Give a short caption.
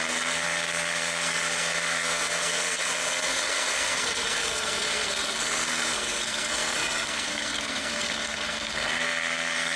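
Quad bike engine running as it is ridden, its pitch rising and falling with the throttle between stretches of steady held revs.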